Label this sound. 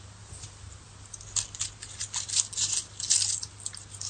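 leaves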